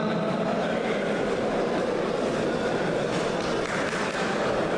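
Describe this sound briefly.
Audience applauding steadily in a large sports hall.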